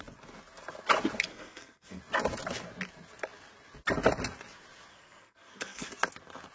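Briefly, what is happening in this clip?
Irregular scuffs and knocks against a plastic tub, about six over the stretch.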